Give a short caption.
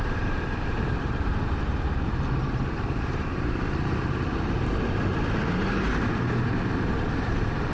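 Kawasaki Versys 650 parallel-twin motorcycle engine running steadily while riding in traffic, with wind rumbling on the microphone.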